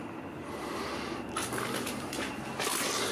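A quiet pause in a small concrete shelter: low background noise with faint handling sounds, and a short breathy hiss about two and a half seconds in.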